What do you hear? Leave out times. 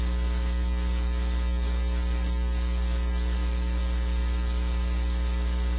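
Steady electrical mains hum with its overtones and a faint hiss, unchanging throughout.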